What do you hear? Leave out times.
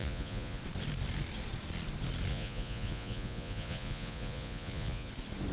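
Anna's hummingbirds at feeders.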